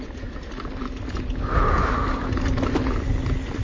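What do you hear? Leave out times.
Mountain bike riding fast down a dry dirt singletrack: knobby tyres rolling over dirt and loose stones, the bike rattling over the bumps, and wind rushing over the microphone.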